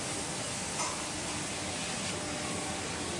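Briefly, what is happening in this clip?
Steady hum and hiss of an Accurl MB8-160Tx3200 160-ton CNC hydraulic press brake running.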